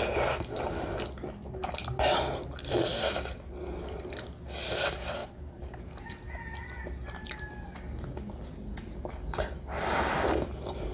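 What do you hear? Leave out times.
A person eating instant cheese ramen: a run of separate slurps of noodles and broth, with chewing and wet mouth sounds between them and a few sharp clicks.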